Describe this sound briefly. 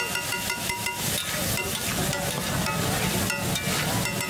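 Metal spatula striking and scraping a large flat iron tawa griddle in quick, irregular clangs, each ringing briefly, over the sizzle of egg masala frying.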